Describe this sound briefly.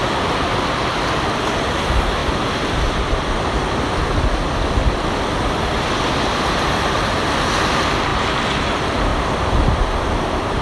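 Ocean surf breaking and washing up the beach, a steady rushing hiss.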